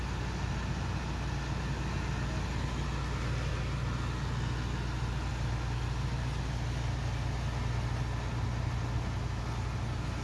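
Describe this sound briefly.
Engine of a water pump running steadily at a constant speed, a deep unbroken drone, with a steady wash of water-jet noise over it as the hose blasts sand loose in a ship's hold.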